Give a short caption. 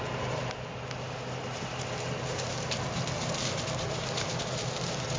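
Weimaraner puppies scampering through dry wood-chip mulch and leaves, a continual patter of small crackles and rustles from their paws, over a steady low hum.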